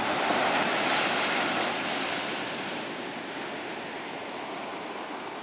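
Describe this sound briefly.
Ocean surf breaking on a sandy beach.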